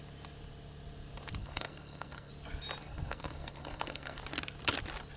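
A plastic parts bag rustling and small metal fittings clicking and clinking as a kit is unpacked by hand, with several sharp clicks, the loudest about four and a half seconds in, over a steady low hum.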